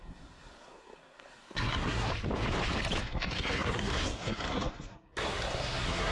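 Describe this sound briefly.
Wind buffeting the microphone of a skier's camera during a powder run.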